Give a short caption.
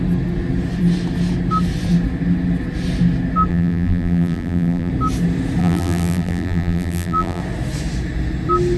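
2023 Genesis G90 cabin.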